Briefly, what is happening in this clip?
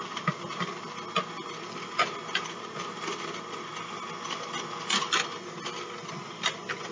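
Electric hand mixer running steadily as its beaters shred cooked chicken breast in a bowl.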